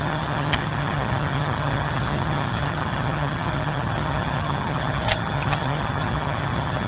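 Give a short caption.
Steady fan-like machine noise with a faint high whine.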